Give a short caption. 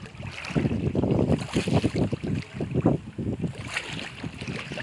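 Wind buffeting the microphone in irregular gusts, with water swishing and splashing as legs wade through shallow floodwater.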